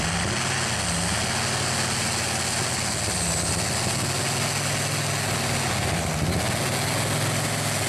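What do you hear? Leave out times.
Modified multi-engine pulling tractor running at full power as it drags the weight sled, its engine note wavering up and down.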